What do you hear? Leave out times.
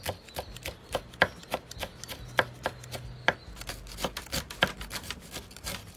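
Serrated kitchen knife chopping green chillies into rings on a wooden cutting board.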